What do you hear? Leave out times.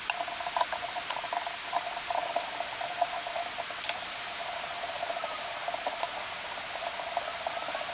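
Small clicks and ticks of hands and tools at a fly-tying vise over a faint, fluttering mid-pitched hum.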